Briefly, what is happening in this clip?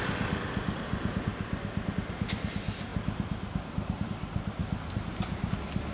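MZ 250 single-cylinder racing motorcycle with a White House exhaust idling, a fast, even exhaust beat.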